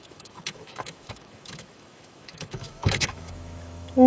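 Small clicks and rattles of a car key being fiddled with in a Lexus ignition, with a cluster of louder clicks about three seconds in, after which a low steady hum starts.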